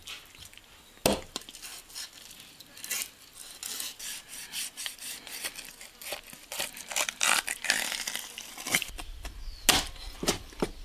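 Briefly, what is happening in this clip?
Cleaver scraping along a snakehead fish on a plastic cutting board, with scattered sharp knocks of the blade against the board.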